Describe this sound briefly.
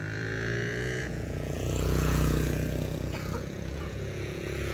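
Motorcycle engines running past on the road.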